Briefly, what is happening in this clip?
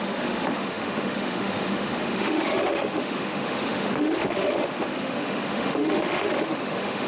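Fiat 124 Spider electric wiper motor running.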